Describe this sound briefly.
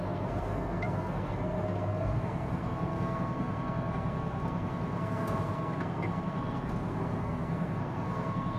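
Case IH Magnum tractor engine running steadily under load while it pulls a chisel plow through brush, heard from the cab.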